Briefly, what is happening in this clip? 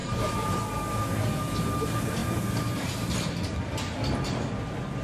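Vintage electric tram running on its rails: a continuous rumble of the car with rattling clatter from the wheels over the track.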